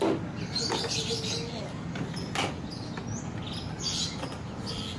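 Plastic toy hammer knocking plastic pegs into the lid of a Blast Box game box: three sharp knocks in the first three seconds, the first the loudest, with birds chirping in the background.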